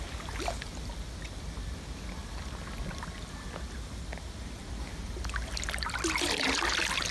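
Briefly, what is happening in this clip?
Water splashing and sloshing as a person stands up and wades through a shallow creek, feet and legs moving through the water.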